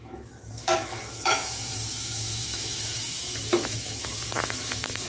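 Butter sizzling as it melts in a hot non-stick frying pan: a steady hiss starts about half a second in, after two sharp knocks of the wooden spoon as the butter goes in, with scattered small pops and crackles later on.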